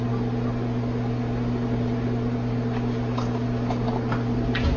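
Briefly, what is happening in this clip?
Steady electrical hum from Corning stirring hot plates running.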